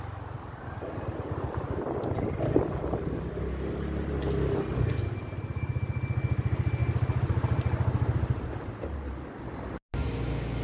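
Honda Elite 125 scooter's single-cylinder four-stroke engine running at low speed as the scooter rolls slowly along. It has a steady pulsing exhaust beat that is clearest in the middle and eases off near the end.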